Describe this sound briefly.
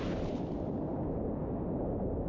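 Rushing whitewater of a river rapid, a loud, steady roar close to the microphone.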